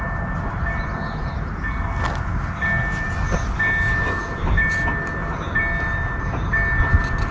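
Railway level-crossing warning signal sounding a high repeated tone about once a second, warning of an approaching train, over a steady low rumble.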